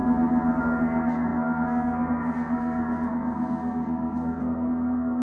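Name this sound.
gong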